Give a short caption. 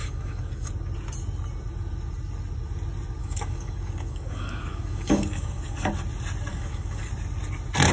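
A log truck's diesel engine idling steadily.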